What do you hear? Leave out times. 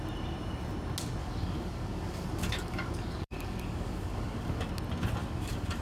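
Wood fire burning in a homemade tin-can hobo stove, with scattered sharp crackles and clicks as sticks are fed in, over a steady hiss.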